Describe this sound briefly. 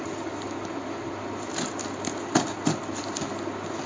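A knife blade slitting the packing tape on a cardboard box: scraping and rustling broken by sharp clicks and taps.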